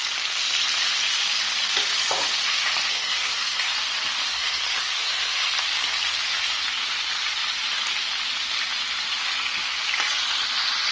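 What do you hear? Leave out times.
Cubes of pork fatback frying in a wok, sizzling steadily as the fat renders out for torresmo.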